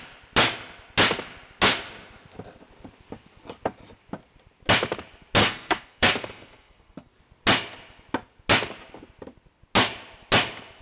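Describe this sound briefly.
Stainless Randall Model 28 knife chopping into a fairly seasoned wooden branch.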